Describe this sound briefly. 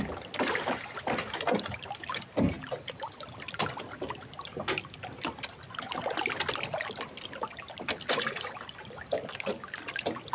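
Many farmed fish splashing and thrashing at the water surface in a continuous, irregular patter of splashes and slaps.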